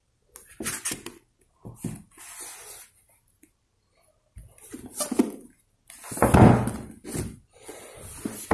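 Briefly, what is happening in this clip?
Paperback books being handled on a wooden tabletop: scattered knocks and thuds as the books tip over and fall flat.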